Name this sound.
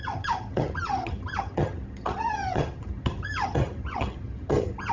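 otter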